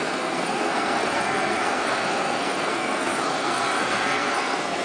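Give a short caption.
Boeing 747-400D's four General Electric CF6-80C2 turbofans running at taxi thrust.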